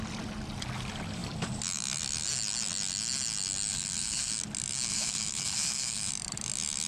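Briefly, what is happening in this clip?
Outboard motor running steadily at trolling speed, with water churning in the boat's wake.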